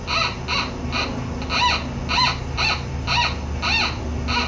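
MiniPulse Plus pulse-induction metal detector giving a short tone each time a small gold nugget target is swept over its search coil. About nine beeps, roughly two a second, each rising and falling in pitch.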